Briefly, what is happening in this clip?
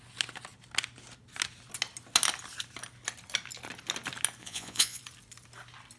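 Keys jangling and clicking at the lock of an aluminium post office box, the small metal door opening, and envelopes and a padded mailer rustling as they are pulled out: a string of sharp metallic clicks and paper rustles over a steady low hum.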